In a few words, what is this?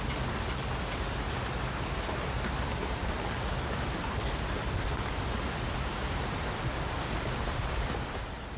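rain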